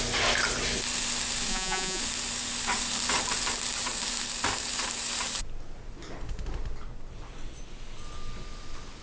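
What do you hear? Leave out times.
Food sizzling as it fries in a pan, a steady hiss with scattered clicks and knocks of utensils and kitchen work.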